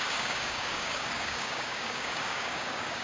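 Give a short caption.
Small low-tide wavelets washing and lapping over wet sand: a steady, even wash of water.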